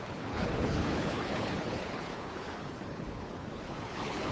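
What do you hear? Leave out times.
Sea surf washing onto the shore with wind on the microphone.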